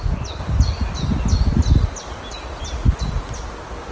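A small songbird repeating a quick run of high, down-slurred notes, about three a second, over low rumbling noise. A single thump comes a little after three seconds in.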